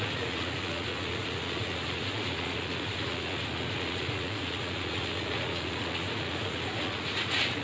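Onions, beans and tomato frying in hot oil in a kadai: a steady crackling sizzle over a low hum, with a short sharp click near the end.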